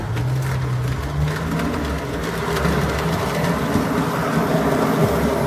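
Model railway train, a small steam-outline locomotive with its wagons, running along the track: a steady electric-motor hum with wheel noise, the hum rising in pitch about half a second in.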